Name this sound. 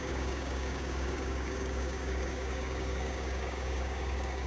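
engine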